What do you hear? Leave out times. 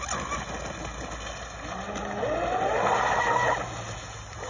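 Pro Boat Blackjack 29 RC catamaran on 6S power, its electric motor whining as it runs across the water. The whine wavers in pitch.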